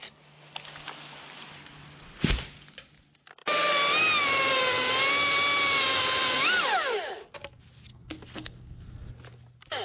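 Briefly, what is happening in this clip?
Husqvarna T540iXP battery chainsaw cutting through a pine trunk in about seven bursts of a high electric whine, the pitch sagging as the chain bites into the wood and rising again, with short pauses between cuts.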